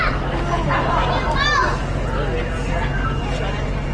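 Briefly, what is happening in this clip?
A crowd of children chattering, with three high-pitched calls from kids.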